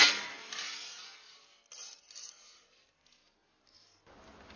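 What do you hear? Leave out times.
Plastic computer keyboard being broken apart on concrete paving: repeated sharp cracks and plastic clatter, coming in bursts with short pauses between.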